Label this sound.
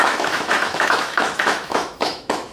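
applause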